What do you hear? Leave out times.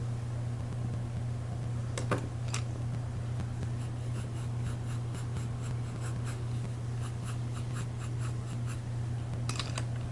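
A steady low hum.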